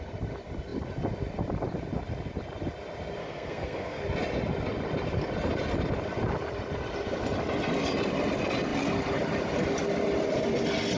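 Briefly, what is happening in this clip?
Class 181 electric locomotive running light past, with a steady hum and its wheels clicking over the track.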